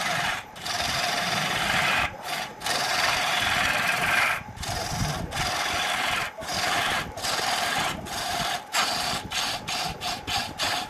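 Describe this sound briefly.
Hand-held turning gouge cutting a spinning wooden blank on a lathe: a rough, continuous shaving noise over a steady hum.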